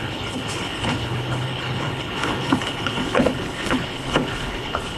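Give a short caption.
Plastic C8 Corvette engine cover knocking and clicking against the engine bay trim as it is pressed and slid into place by hand.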